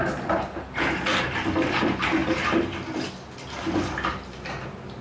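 Water sloshing and splashing in a plastic tub as a plastic storage box is scrubbed by hand in it: irregular splashes that grow quieter in the last couple of seconds.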